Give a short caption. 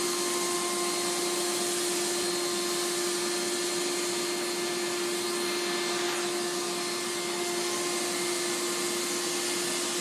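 Fuji three-stage HVLP turbine running steadily with a hum, and the gravity-feed spray gun hissing as it sprays undiluted marine spar varnish.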